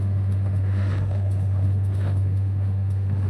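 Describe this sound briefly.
Steady low mechanical hum, like a motor running, with faint soft thuds now and then from hooves on arena sand.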